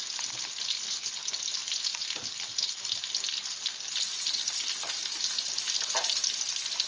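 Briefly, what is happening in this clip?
Sliced shallots and green chilies sizzling in hot oil in a metal wok, stirred with a wooden spatula.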